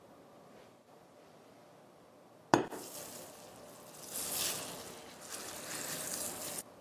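Almond milk poured from a glass jug onto dry quinoa, chia seeds and cinnamon in a glass baking dish: a sharp click, then a steady splashing trickle that grows louder and stops abruptly near the end.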